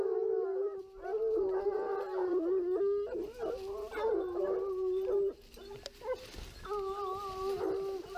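A pack of Gascon Saintongeois hounds baying on wild boar: several long, drawn-out bays overlapping one another, thinning briefly about five and a half seconds in before picking up again.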